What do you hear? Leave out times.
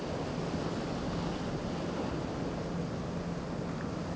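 A Monterey cruiser's engines drone steadily under way through choppy inlet water.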